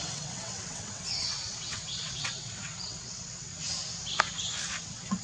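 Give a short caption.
Forest ambience: birds chirping in short repeated calls over a steady high insect drone and a low hum.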